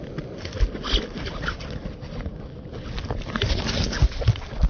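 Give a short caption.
Wind buffeting a phone's microphone high on a parasail, a steady rumble with frequent crackles and clicks from the wind and handling.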